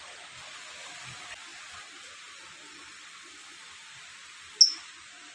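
Steady hiss, broken about four and a half seconds in by a single short, sharp, high-pitched chirp from a small cage bird, the loudest sound.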